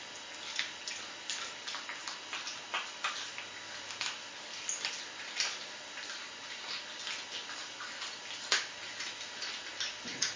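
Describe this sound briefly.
Cat chewing a raw chicken head: faint, irregular wet clicks and crunches from its jaws, with a few louder cracks.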